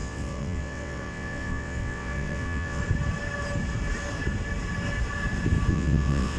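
Newag Dragon (PKP Cargo ET25) electric freight locomotive passing, its traction equipment giving a steady whine of several tones over the low noise of wheels on rails. The wheel noise swells near the end as the locomotive goes by.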